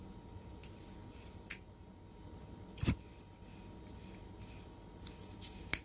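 A short, low puff of breath about three seconds in, blowing out a lighter flame on enamelled earphone wires, the loudest sound here. A few faint clicks come before it, and near the end a sharp click as the lighter is struck again.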